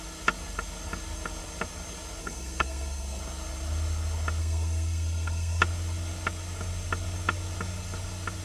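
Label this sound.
ticks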